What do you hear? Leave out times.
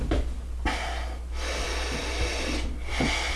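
A man breathing heavily, taking several deep breaths in and out, over a faint steady room hum.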